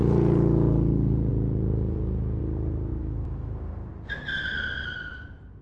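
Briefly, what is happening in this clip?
A motorcycle engine passes by.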